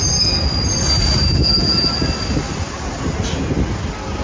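A high-pitched metallic squeal lasting about two and a half seconds, over the low, steady rumble of city traffic.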